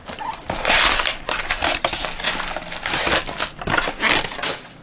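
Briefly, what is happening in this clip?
Plastic wrapping being torn and crinkled by hand as a sealed box of trading cards and its card packs are opened, in irregular crackling bursts.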